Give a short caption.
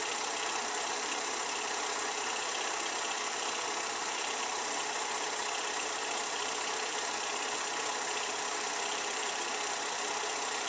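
Film projector running: a steady mechanical whirr with hiss, unchanging throughout.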